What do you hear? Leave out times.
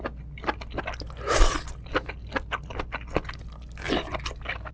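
Close-miked crunching and chewing of sauce-glazed mushrooms, enoki among them, in repeated bouts of crisp bites with short pauses between mouthfuls.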